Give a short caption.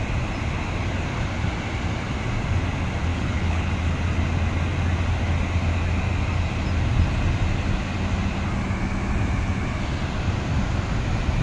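Steady rush of river water pouring over a low dam's spillway.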